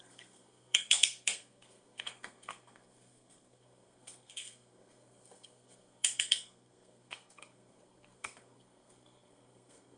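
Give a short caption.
Large plastic building blocks clicking and clacking against each other as they are handled and pressed onto a wall of blocks. The clicks come in short irregular clusters over a faint steady low hum.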